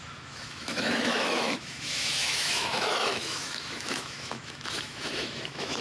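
Blue painter's tape being pulled off the roll in several ripping strips about a second long, the strongest about half a second in and another near the end, with small clicks and crinkles between them as the tape is pressed down onto the leather seat.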